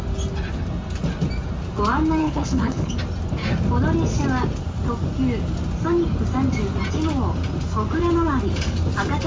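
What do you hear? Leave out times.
Steady low running rumble inside a moving limited express train, with indistinct voices talking throughout.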